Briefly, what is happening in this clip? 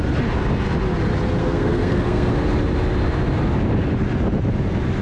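Motorcycle riding at road speed: steady wind rush on the microphone mixed with engine and road noise, with the engine note rising faintly a few times.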